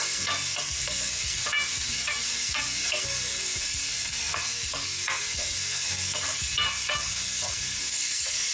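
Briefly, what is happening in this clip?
Diced carrots, peas and onions sizzling in oil in an electric skillet while a wooden spatula stirs them, knocking and scraping against the pan in a run of irregular taps.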